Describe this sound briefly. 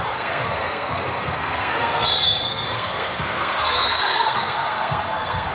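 Indoor volleyball play in a large reverberant gym: repeated sharp ball contacts and footwork on the hardwood court under a steady hubbub of player and spectator voices.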